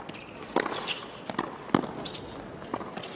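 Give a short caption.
Tennis rally on a hard court.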